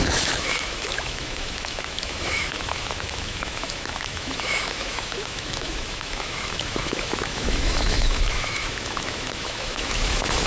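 Rain falling on the river, heard as a steady patter of many small, sharp drop ticks. A low rumble rises briefly about seven and a half seconds in.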